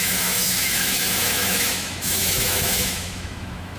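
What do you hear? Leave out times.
Small clicks and taps.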